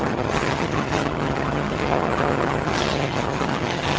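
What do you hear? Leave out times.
Wind buffeting the microphone of a moving phone, a steady rushing noise at an even level, with vehicle and road noise underneath.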